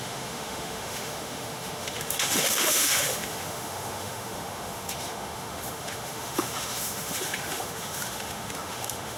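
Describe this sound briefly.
A hooked barbel splashing at the surface of a flooded river, over the steady rush of the water.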